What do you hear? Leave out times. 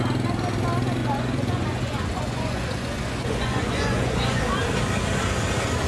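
Busy street-market ambience: people talking over motorbike engines.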